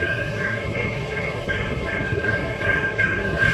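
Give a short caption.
A freight train's diesel locomotive sounding its air horn for grade crossings.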